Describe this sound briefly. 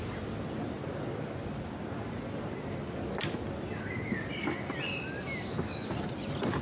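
Old wooden shutters being moved and set down, giving a handful of sharp wooden knocks.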